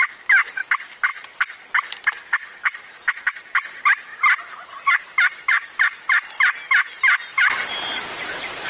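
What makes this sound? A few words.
turkey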